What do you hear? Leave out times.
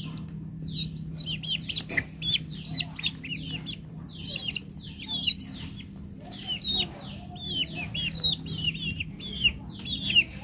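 Aseel chicks peeping.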